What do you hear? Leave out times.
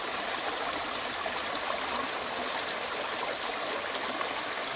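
Small rocky mountain stream running and splashing over little cascades between stones, a steady rush of water.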